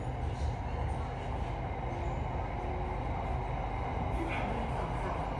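Cabin noise inside a Hitachi-built electric commuter train as it pulls away from a station: a steady rumble of wheels on rail and running gear, getting slightly louder as it gathers speed.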